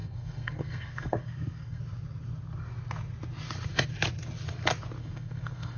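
Light paper handling as a large sticker is peeled up off a planner page: scattered soft ticks and rustles, over a low steady hum.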